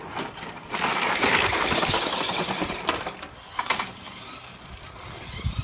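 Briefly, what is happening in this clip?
Radio-controlled toy monster truck driving over stones.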